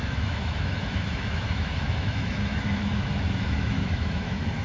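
Single-deck passenger coaches rolling past at speed: a steady rumble of steel wheels running over the rails.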